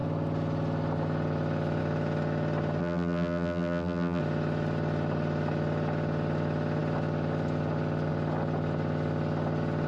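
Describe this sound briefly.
Cummins V-555 'Triple Nickel' V8 diesel in a 1972 Brockway 358 truck, running at a steady speed under way, heard from inside the cab.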